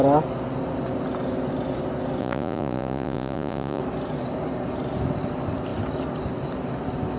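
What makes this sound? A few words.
ambience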